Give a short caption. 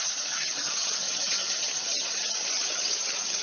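Bathtub faucet running in a steady stream into the tub, the water splashing over an athletic shoe held under it.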